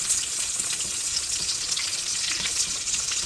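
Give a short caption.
Egg-battered stuffed poblano chile frying in a skillet of hot oil.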